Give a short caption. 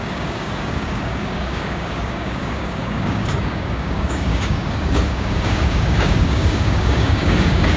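R32 subway train pulling out of the station on the elevated line.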